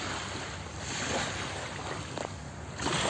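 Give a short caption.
Wind buffeting the microphone over the wash of surf on a beach, rising and falling in surges.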